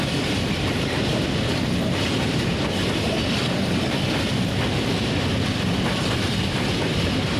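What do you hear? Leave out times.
Open-top freight wagons rolling past at close range: steady, continuous running noise of steel wheels on the rails, with a dense clatter of wheels passing over the rail.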